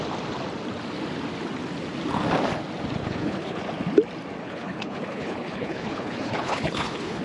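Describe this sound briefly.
Steady rushing outdoor noise, with occasional rustles and light knocks from tents being pitched.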